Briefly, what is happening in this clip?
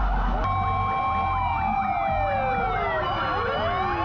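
Several fire-truck sirens sounding at once, with long wails rising and falling out of step with each other and a fast yelp running alongside.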